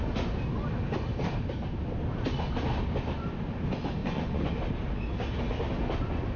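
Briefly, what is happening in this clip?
Passenger train running: a steady heavy rumble with wheels clicking over rail joints.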